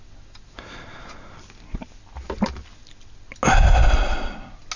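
A few faint clicks of plastic cutters and styrene parts being handled, then a loud breathy exhale about three and a half seconds in.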